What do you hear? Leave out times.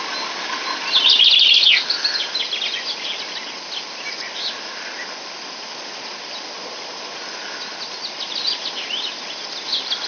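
Outdoor ambience with a steady background hiss and birds chirping.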